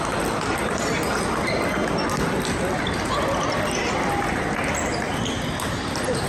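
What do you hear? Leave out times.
Busy table tennis hall: scattered clicks of ping-pong balls striking tables and paddles from many matches, over a steady hubbub of voices.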